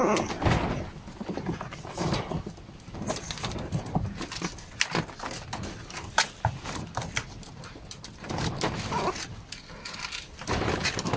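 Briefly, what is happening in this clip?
Prague Ratter puppies play-fighting, with irregular scuffles, clicks and knocks of paws and toys on the bedding and plastic floor.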